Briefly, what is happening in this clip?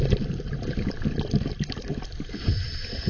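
Underwater sound of scuba divers at the surface beneath a dive boat: irregular bubbling and water movement.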